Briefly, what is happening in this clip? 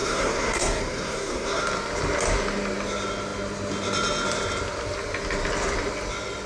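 Electric hand mixer running in a stainless steel bowl of flour dough, its beaters knocking against the bowl now and then.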